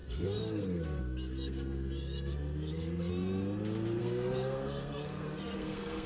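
Kawasaki Z800 inline-four engine blipped twice in quick succession, then pulling steadily higher in pitch as the bike accelerates through a gear, levelling off near the end.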